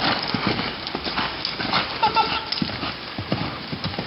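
Horse's hoofbeats at the canter on sand footing: a faint, uneven run of dull thuds.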